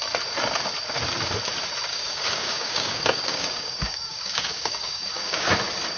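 Insects trilling steadily in constant high tones, with scattered short knocks and rustles, the loudest about halfway through and again near the end.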